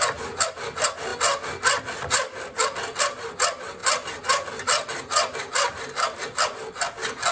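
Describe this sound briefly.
Hacksaw sawing back and forth through Schluter tile edging trim held in a clamped miter box, cutting a 45-degree miter.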